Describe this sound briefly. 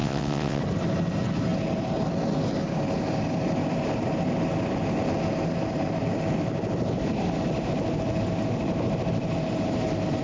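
Steady drone of a survey aircraft's engines heard from inside the cabin, with a constant low hum and a steady mid-pitched tone.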